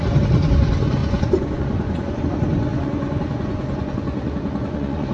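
Engine of a wooden fishing boat running steadily, a low rumble with a faint even hum over it.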